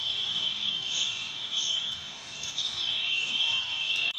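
Outdoor ambience: a steady, high-pitched chirring with a few brief chirps over a low background rumble. The sound cuts out for a moment near the end.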